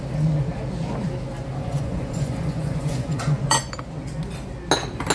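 Metal table knife clinking against a ceramic plate: a few sharp clinks in the second half, over a steady low hum of background noise.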